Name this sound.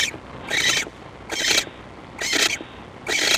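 barn owl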